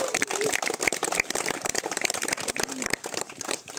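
A small crowd applauding: fast, dense hand claps that thin out near the end.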